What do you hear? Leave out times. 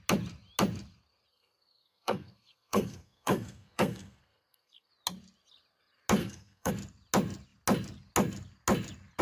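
Hammer driving long nails into timber framing.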